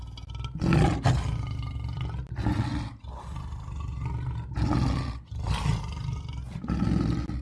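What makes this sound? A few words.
lion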